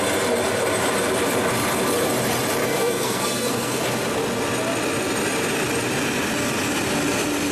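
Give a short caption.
Historic 1916 Bernina Railway electric locomotive BB 81 and its wooden coaches passing at close range on street track: loud, steady rolling noise of wheels on rails with a whine running through it, easing slightly as the train moves away.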